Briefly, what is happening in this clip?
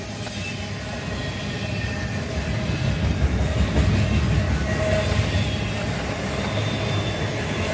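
Double-stack intermodal container train rolling past at close range: steel wheels on the well cars rumbling steadily over the rails, with a faint high wheel squeal.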